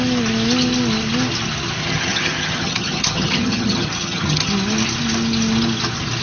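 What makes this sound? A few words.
humming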